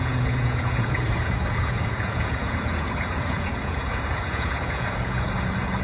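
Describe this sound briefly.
Outdoor park ambience: a steady low rumble.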